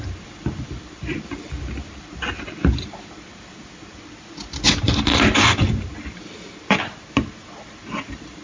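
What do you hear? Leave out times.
A kitchen knife slicing lemons in half on a plastic cutting board.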